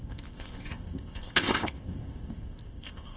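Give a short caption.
Close-up eating sounds: udon noodles drawn into the mouth and chewed, with light clicks of chopsticks against bowls.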